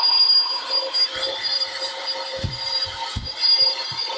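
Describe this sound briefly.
Small handheld 3-in-1 desk vacuum cleaner running over a keyboard: a steady, high motor whine.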